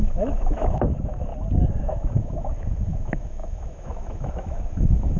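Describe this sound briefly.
Water sloshing against a fishing boat's hull with wind on the microphone, and a few knocks as a gaffed yellowfin tuna is hauled up the side and over the gunwale.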